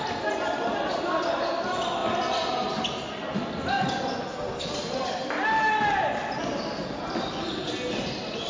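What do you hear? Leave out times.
Sounds of a basketball game in a large echoing gym: a basketball bouncing on the hardwood floor, short sharp squeaks of sneakers on the court, and players calling out.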